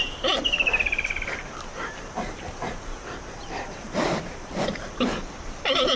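Giant panda bleating: a loud pulsing bleat at the start, followed by a thin high whine that falls slowly over about a second, and a second, shorter bleat near the end.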